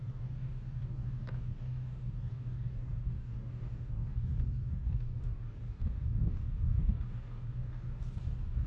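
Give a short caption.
Vehicle engine running at low, even revs as a ute manoeuvres a camper trailer, a steady low hum with a few light knocks.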